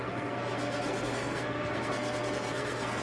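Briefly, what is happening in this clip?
Paper blending stump rubbing graphite shading into a paper tile in short, repeated strokes.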